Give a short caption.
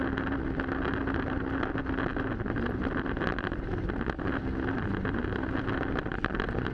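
Off-road side-by-side's engine running under way across rough grass, its note rising and falling with the throttle, with wind buffeting the hood-mounted microphone.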